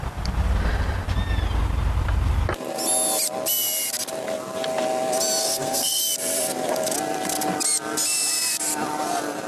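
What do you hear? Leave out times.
Cordless drill driving screws down through a deck top rail into the beam below.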